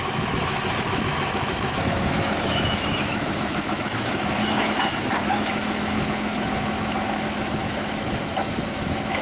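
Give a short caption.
Tractor engine running steadily under load while pulling a mounted reversible plough through dry stubble.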